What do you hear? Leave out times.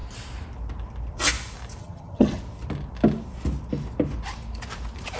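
A squeegee scraping and rubbing over the paper-masked vinyl graphic on the fender, in short strokes.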